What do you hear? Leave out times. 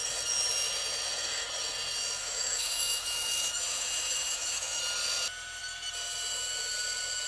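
A CNC 3040 router's spindle whines steadily at a high pitch while its small end mill cuts through a vinyl LP, with a dense rasping cutting noise over the whine.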